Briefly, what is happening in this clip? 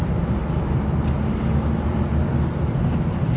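Car driving along a road.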